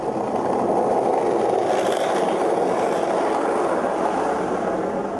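Skateboard wheels rolling fast over asphalt: a loud, steady rolling noise that swells in over the first second and then holds.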